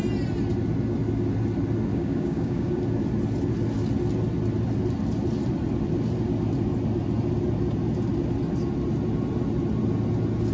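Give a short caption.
Steady cabin drone of an Airbus A330 in flight, heard beside its Rolls-Royce Trent 700 engine: an even, low rumble of engine and airflow noise.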